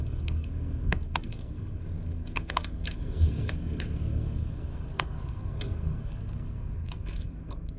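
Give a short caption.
Eurasian tree sparrows pecking seed from a plastic feeding tray close to the microphone: a run of irregular sharp clicks and crunches as beaks strike the tray and crack the seeds, sometimes in quick clusters, over a low steady rumble.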